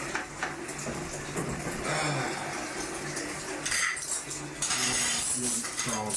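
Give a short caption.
Crockery and cutlery clinking and clattering as dishes are washed by hand and set down, with a few sharp knocks, under low talking voices.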